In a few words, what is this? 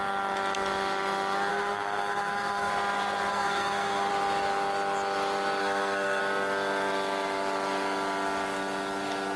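airplane engine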